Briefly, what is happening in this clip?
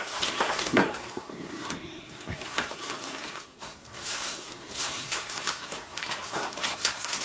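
Stiff plastic Mylar comic bags and their packaging being handled.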